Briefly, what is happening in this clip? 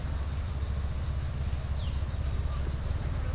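Outdoor ambience: insects chirping in fast, even rows of high ticks, with a few short high bird calls, over a steady low rumble.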